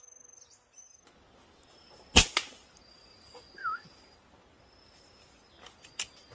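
A single sharp shot about two seconds in, fired at feeding birds, with a second smaller knock right after it. A bird gives one short rising chirp a little later, and a quick run of light clicks and rustles follows near the end.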